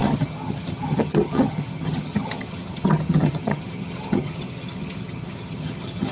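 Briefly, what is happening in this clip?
Scattered clinks, knocks and scrapes of a Cadillac Fleetwood's metal engine oil cooler line being twisted and worked out from behind the radiator.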